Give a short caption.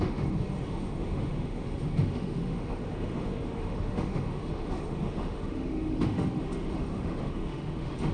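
Cabin running noise of a Kamikōchi Line electric train under way: a steady low rumble of wheels on rail with many rail-joint clicks.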